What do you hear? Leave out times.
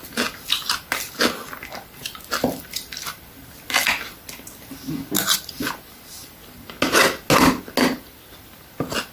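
Close-up chewing of a mouthful of chicken laab and rice: soft, irregular wet mouth clicks and crunches.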